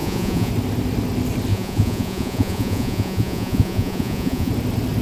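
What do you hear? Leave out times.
Road traffic: cars and a pickup truck passing one after another, with a steady low hum.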